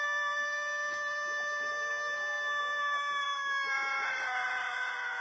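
A rooster holding one very long, steady crow that, about four seconds in, drops in pitch and turns rough as it trails off.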